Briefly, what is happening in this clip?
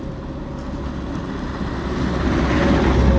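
A car driving along a snow-covered street toward and past the listener.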